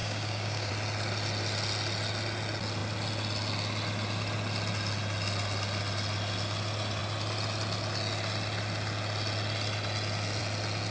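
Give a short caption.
Steady, unchanging mechanical hum with one strong low tone, from a motor or engine running at constant speed.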